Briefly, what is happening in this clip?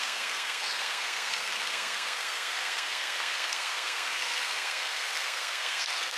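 Steady rush of flowing river water.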